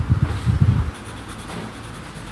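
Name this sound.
pen writing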